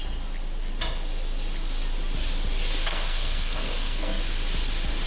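Butter sizzling as it melts in a hot pot of sautéing shallots and garlic, a steady frying hiss, with a single sharp knock about a second in.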